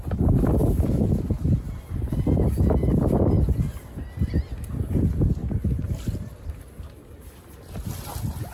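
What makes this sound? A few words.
wind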